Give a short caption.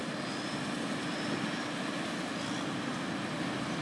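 Volvo BM S830 combine harvester working in barley: its engine and threshing machinery running steadily, a loud even drone.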